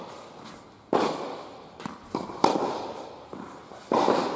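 Tennis ball struck with rackets in a rally, a sharp pop about every second and a half, each ringing out in the echoing indoor hall, with lighter ball bounces between.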